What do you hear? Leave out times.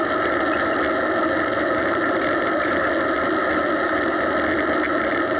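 Steady, unchanging riding noise picked up by a bicycle-mounted camera: wind and tyre rumble on the pavement, with road traffic running alongside.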